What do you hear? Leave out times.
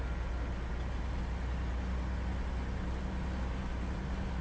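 Mercedes-Benz Unimog U 406's six-cylinder diesel engine pulling the truck along, heard as a deep steady drone.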